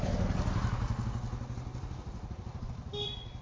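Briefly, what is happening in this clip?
A motorcycle passing close by.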